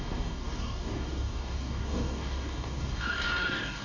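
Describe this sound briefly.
Town street ambience: a steady low rumble of background noise.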